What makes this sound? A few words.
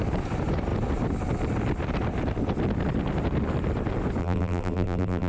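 wind noise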